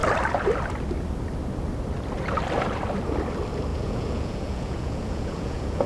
on the calm side of the peninsula
the city, the country & me: october 3, 2010
Middelhagen, Germany, 3 October 2010, 16:53